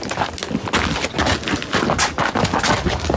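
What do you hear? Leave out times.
Footsteps scuffing and crunching on a gritty dirt-and-sandstone trail, an irregular run of steps throughout.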